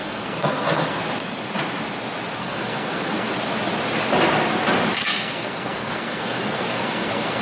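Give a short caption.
Stack of brass test sieves being set into a rotary lab sifter cabinet: scattered metallic clanks and knocks.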